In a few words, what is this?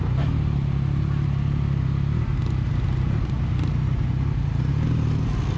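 motorcycle engine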